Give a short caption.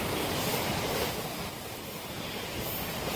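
Limited express electric train passing through the station at speed close by: a loud rushing of wheels on rail and moving air.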